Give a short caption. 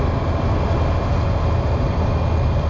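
Honda ST1300 Pan European motorcycle riding at a steady speed: its V4 engine running evenly under a constant low rumble of wind and road noise, picked up at the rear of the bike.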